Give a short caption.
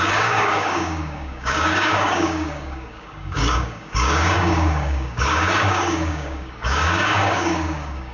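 Isuzu Panther LS non-turbo diesel engine, heard at the tailpipe, being blipped: about eight quick revs in a row, each rising and falling back.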